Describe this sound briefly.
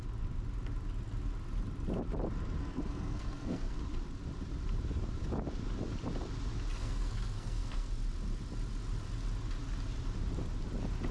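Steady low rumble of wind buffeting the microphone on a moving bicycle, mixed with road noise, with light clicks here and there.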